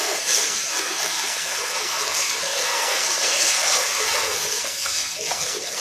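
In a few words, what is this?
grain pouring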